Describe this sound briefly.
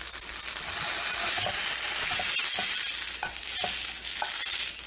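A burger sizzling as it reheats in a nonstick frying pan, with a utensil clicking and scraping against the pan now and then.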